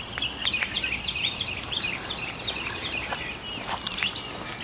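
Birds chirping outdoors: a continuous run of short, high chirps, with a few faint clicks among them.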